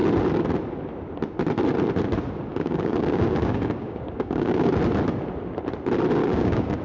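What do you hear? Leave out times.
Aerial firework shells bursting in quick succession: a continuous barrage of sharp bangs over a heavy rumble.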